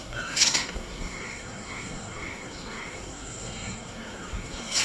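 A metal spoon scraping and clinking against a metal strainer over a glass bowl, a sharp clink about half a second in and two more near the end. Faint short chirps sound in the background between them.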